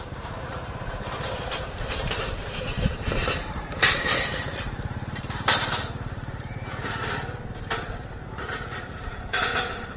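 Small motorcycle engines running along the road, a steady low drone, with a few brief rustles close to the microphone.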